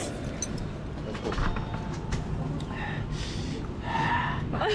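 Steady background noise of traffic and a busy roadside noodle shop, with a few light clicks. Faint voices come in about three seconds in, and a short falling vocal sound is heard just before the end.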